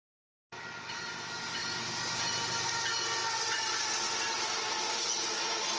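Union Pacific coal train passing close by at a grade crossing: diesel locomotives go by, then coal hopper cars, with a low rumble under several steady high tones. The sound cuts in suddenly about a second in.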